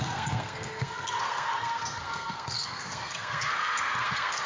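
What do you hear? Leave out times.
Basketball game sound on an indoor hardwood court: the ball dribbling in repeated sharp bounces, with short sneaker squeaks and players' and spectators' voices echoing around the gym.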